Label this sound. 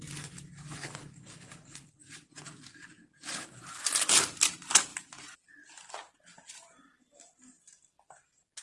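corn husk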